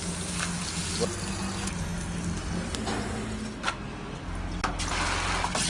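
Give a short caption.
Hot fat sizzling as sucuk cooks on a grill, over a steady low hum.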